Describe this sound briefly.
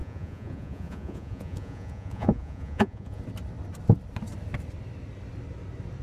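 Sharp knocks and clunks from handling a Nissan Murano's cargo floor panel, lifted to show the spare tyre, over a steady low hum.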